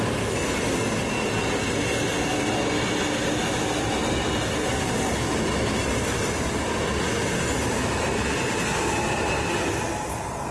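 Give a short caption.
An ES2G "Lastochka" electric multiple unit running past along the platform. Wheels rumble on the rails with several high whining tones over them.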